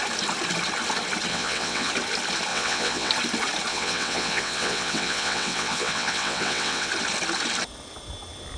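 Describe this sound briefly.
Water running and trickling steadily.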